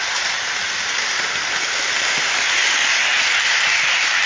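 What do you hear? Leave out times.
Roco model train running past on the track.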